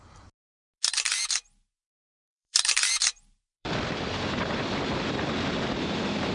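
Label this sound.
motorcycle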